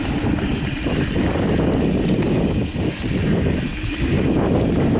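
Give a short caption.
Wind rushing over the camera microphone together with the mountain bike's tyres rolling over dirt singletrack, a steady loud rush with small dips in level.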